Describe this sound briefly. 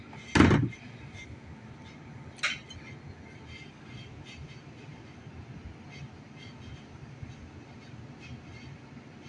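A utensil clinking and knocking against a plate as diced hash-brown potatoes are spooned onto it.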